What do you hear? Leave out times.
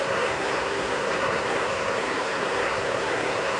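Steady rushing of water pouring over a concrete dam spillway into the pool below.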